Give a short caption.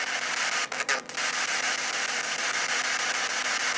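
P-SB7 spirit box sweeping through radio stations: a steady hiss of radio static.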